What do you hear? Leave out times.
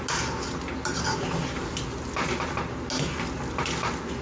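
A utensil stirring and tossing spaghetti in a pot of sauce, knocking and scraping against the pot's sides at irregular intervals.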